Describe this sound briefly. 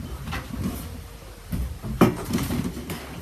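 Phone handling noise: low rumble and rustling of the phone being moved about.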